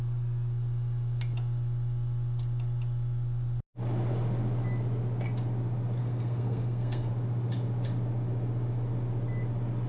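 A steady low electrical hum that drops out for an instant about three and a half seconds in. After it resumes, a few light clicks and taps come from handling the meter and test leads.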